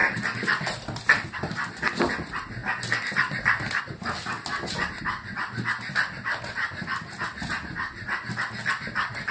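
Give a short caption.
Three-month-old pug puppy breathing hard as it runs in circles.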